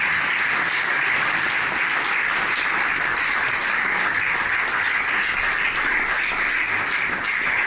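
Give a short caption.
A group of people applauding, many hands clapping at once.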